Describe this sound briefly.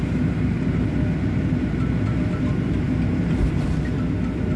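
Steady hum and air rush of an airliner cabin parked at the gate during boarding, with a few faint knocks.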